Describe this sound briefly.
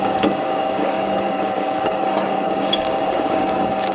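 Bacon sizzling faintly in a griddle pan, with a few sharp clicks of metal tongs against the pan as the slices are turned.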